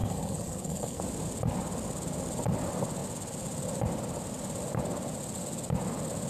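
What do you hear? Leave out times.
Fireworks shells bursting about 2 km away: some fourteen sharp bangs at uneven intervals.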